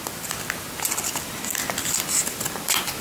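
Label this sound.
paper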